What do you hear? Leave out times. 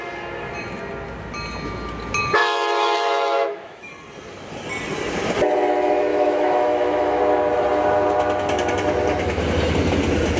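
Commuter train air horns sounding in a series of separate blasts, some long and some short, over the low hum of diesel locomotives and the rumble and wheel clatter of passing trains.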